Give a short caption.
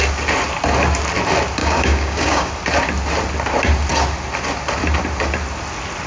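Flattened black gram frying in hot oil inside a steel mesh strainer, stirred with a spatula.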